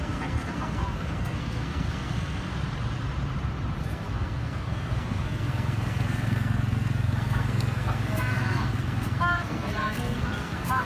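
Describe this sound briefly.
Roadside traffic noise, a steady low rumble with people's voices now and then.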